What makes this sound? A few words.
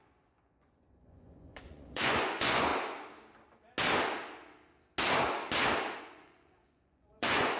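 gunshot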